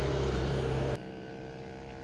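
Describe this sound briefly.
Road traffic with a motor vehicle's engine running close by, a loud steady drone.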